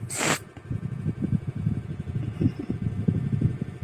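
One short cat hiss about half a second in, followed by soft, irregular rustling and scuffling.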